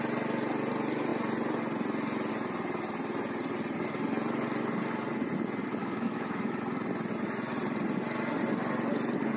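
A small engine running steadily at a constant speed, with a fast even chugging.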